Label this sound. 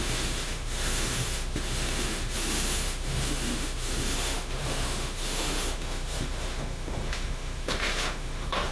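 paint roller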